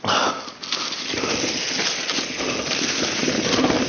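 Mountain bike rolling over a rough dirt trail, with a dense crackle of tyres on loose gravel and clattering from the bike. It starts abruptly.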